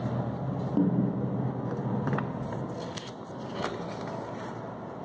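Craft paper rustling as strips are handled and glued on a tabletop, with a few short, light taps and clicks spread through.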